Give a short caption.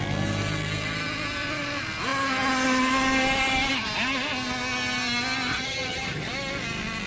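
Small petrol-engined radio-controlled speedboats running flat out, their 26 cc two-stroke engines giving a high, buzzing whine whose pitch rises and falls as the throttle and the boats' turns change.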